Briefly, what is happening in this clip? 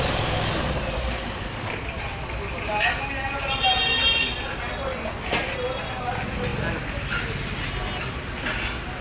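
Busy fuel-station forecourt.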